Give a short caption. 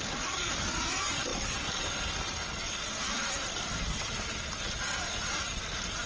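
Wind rushing and buffeting over the mic and knobby tyres on a sandy dirt trail as a Talaria Sting electric dirt bike is ridden fast, with the electric motor whining.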